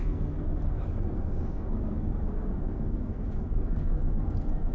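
Steady engine and road noise inside the cabin of a moving Honda Pilot SUV: a low, even rumble with no sharp events.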